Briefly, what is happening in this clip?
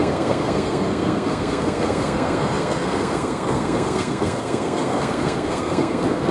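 A long string of loaded sugarcane hopper cars rolling past on the rails. It makes a steady rumble of steel wheels with repeated clicks of the wheels over the rail.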